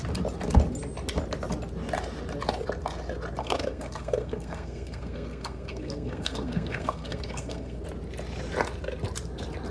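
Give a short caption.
Pit bull chewing and crunching a cookie: many irregular crunches.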